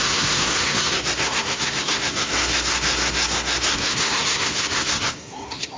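Coarse ground corn being shaken and sifted in a round woven bamboo sieve: a steady grainy hiss at first, then a rhythmic shaking hiss of about five strokes a second that stops about five seconds in.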